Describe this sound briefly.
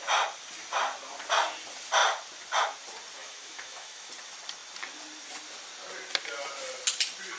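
An H0 model train running along the layout with a camera car on board: a steady whirr of motor and wheels with fast, even rail clicks.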